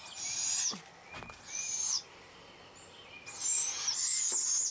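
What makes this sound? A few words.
owlet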